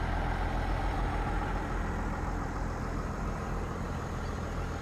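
Pickup truck's engine idling steadily, a low, even sound with no change in speed.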